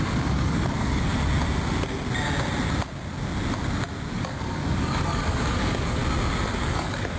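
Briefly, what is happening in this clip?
Steady, loud rushing background noise.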